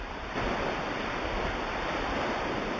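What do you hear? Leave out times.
Recorded ocean surf: waves rolling in and washing back in slow, uneven swells of noise.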